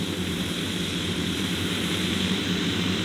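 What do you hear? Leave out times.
The OS 10 cc model engines of a 1:10 scale Dornier Do X flying-boat model running together in a steady drone while it taxis on grass.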